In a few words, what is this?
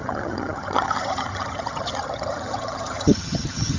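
stream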